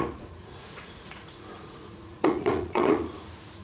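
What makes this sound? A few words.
test jig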